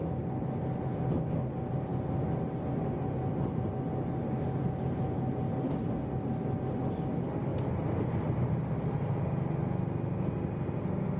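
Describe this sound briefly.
KiHa 261 series diesel express train running at speed, heard from inside the carriage: a steady drone of engine and rail noise.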